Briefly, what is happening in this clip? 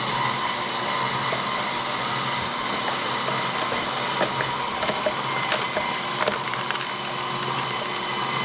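Two slow-masticating cold press juicers, an AMZChef horizontal and a Dash vertical, running together with a steady motor hum and whine while juicing carrots. A few sharp knocks and cracks come through as carrot pieces are fed in and crushed by the augers.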